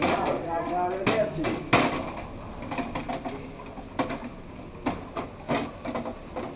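Sharp metallic knocks of a stainless steel frying pan being worked over the grate of a tableside gas burner during a flambé, about one knock a second, the loudest about one and a half seconds in.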